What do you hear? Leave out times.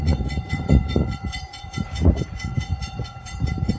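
An electric trolley car runs along the track toward the listener. Steady high-pitched tones are held throughout, over a low rumble broken by irregular knocks.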